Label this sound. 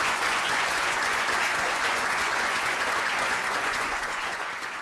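applause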